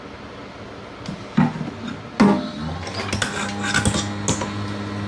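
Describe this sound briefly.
Small metal repair tools clinking and knocking on the workbench.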